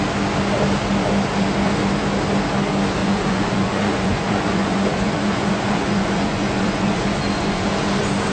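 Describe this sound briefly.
Steady ambience of an elevated MRT station platform: a constant low hum over an even rushing noise, with no train passing.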